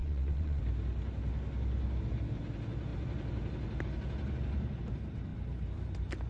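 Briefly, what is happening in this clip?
Semi truck's diesel engine and road noise heard from inside the cab: a steady low rumble that swells and eases as the truck pulls away from the intersection and gets up to speed.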